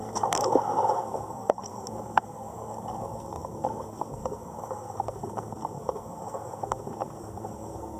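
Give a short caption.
Swimming-pool water lapping and sloshing around a camera at the waterline, muffled.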